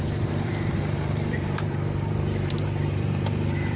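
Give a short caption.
A small passenger boat's motor running steadily.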